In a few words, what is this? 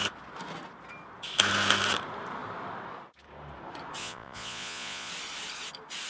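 welder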